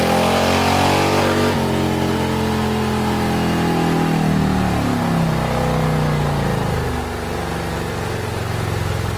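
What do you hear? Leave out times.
Harley-Davidson CVO Road Glide ST's 121-cubic-inch V-twin doing a fifth-gear pull on a chassis dyno.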